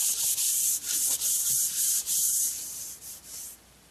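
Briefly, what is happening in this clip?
Palm rubbing back and forth over a sheet of paper laid on a gelli plate, a steady papery hiss of scratchy strokes as the paper is burnished to pick up the paint print.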